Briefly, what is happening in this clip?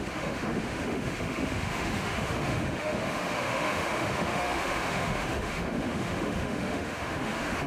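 Siemens Vectron (Sr3) electric locomotives pulling a train away from a standstill: a steady rumble of the moving train.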